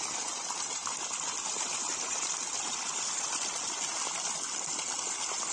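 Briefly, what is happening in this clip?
Steady stream of water gushing from a pipe outflow and splashing into open water.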